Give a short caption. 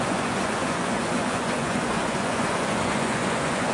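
Two small twin waterfalls splashing over rocks into a shallow pool: a steady rush of falling and churning water that does not change.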